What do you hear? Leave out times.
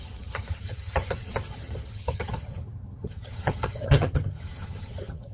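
Scattered clicks and knocks of a wall-mounted garden hose reel being handled.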